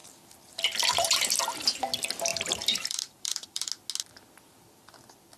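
Water splashing and dripping for about two seconds as a soaked cloth is pressed against the face, then a quick run of sharp clicks from a pump bottle dispensing into a palm.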